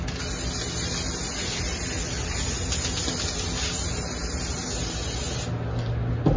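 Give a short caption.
Aerosol spray paint can spraying.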